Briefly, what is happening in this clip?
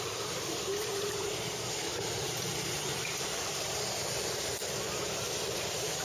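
A rigid inflatable boat's twin outboard motors run steadily while under way, with wind on the microphone and water rushing past the hull. A few sharp knocks stand out.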